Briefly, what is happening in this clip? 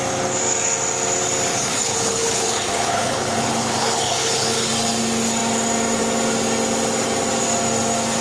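CNC router spindle running and its bit milling grooves into a solid wood door panel: steady machine noise with several held tones.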